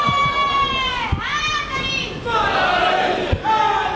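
A man's voice holding long, high, drawn-out sung notes of recited verse over a PA, each note sliding down in pitch as it ends, with the gathering's voices around it.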